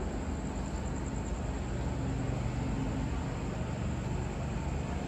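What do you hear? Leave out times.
Stationary diesel train idling: a steady low hum with an even engine drone underneath.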